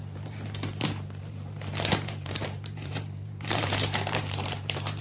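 Clear cellophane packet crinkling as it is handled and put down, in irregular bursts about a second in and again through the second half.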